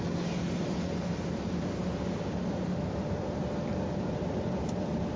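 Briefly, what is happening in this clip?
Mercedes-Benz Actros 1844's V6 diesel engine pulling steadily under way, heard from inside the cab as a low drone that grows gradually louder.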